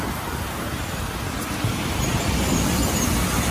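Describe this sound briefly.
Steady low rumbling noise with no clear pitch.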